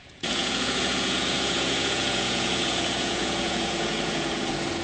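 A motor vehicle's engine idling, a steady running sound that starts abruptly about half a second in.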